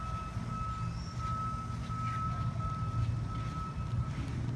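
Vehicle reversing alarm beeping at a steady pace, about one and a half beeps a second, over a low rumble; the beeping stops about four seconds in.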